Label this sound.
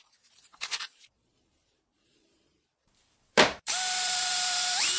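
power tools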